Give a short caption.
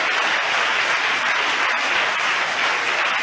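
A church congregation applauding steadily.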